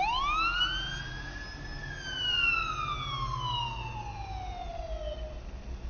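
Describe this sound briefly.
A siren wailing.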